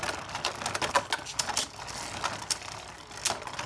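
Two Beyblade Burst tops, Super Hyperion and Kolossal Helios, whirring as they spin in a plastic stadium, with irregular sharp clacks as they knock against each other and the stadium.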